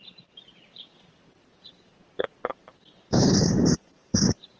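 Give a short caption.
Live video-call audio dropping out: mostly dead silence with brief clicks and short fragments of sound cutting in and out.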